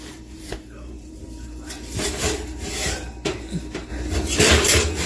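Handling noise at an open kitchen oven with a baking pan on its rack: light rubbing and rustling, then a sharp metal clatter about four and a half seconds in and another knock at the very end.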